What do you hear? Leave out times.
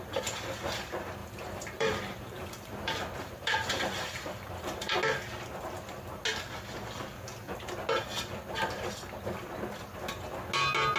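A spoon knocking and scraping against the side of an aluminium cooking pot while stirring chicken pieces.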